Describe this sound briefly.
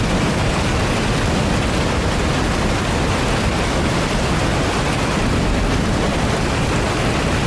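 Steady rain falling, an even hiss with a deep low rumble underneath that swells slightly now and then.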